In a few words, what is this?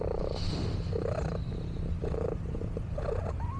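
cat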